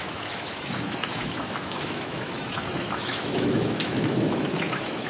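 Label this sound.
rain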